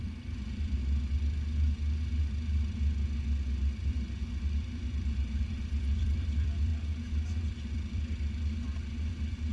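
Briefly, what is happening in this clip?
Cockpit noise of a Cessna Citation X business jet on approach: a steady, loud, low rumble of airflow and its twin turbofan engines, with a steady hum above the rumble.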